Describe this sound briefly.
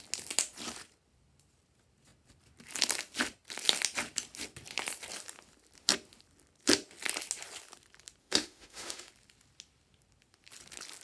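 Glossy slime being squeezed and kneaded by hand.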